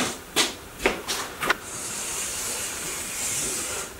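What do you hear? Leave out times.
A few light knocks as a long level is handled and set against a flip-chart pad.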